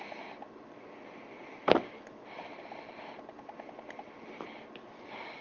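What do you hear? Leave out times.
A cat pouncing after a laser dot on a fabric couch.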